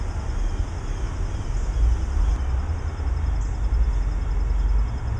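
Outdoor ambience made up mostly of a steady, fluctuating low rumble.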